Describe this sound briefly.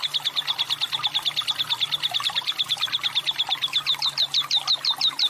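Lovebird singing its long 'ngekek panjang' chatter.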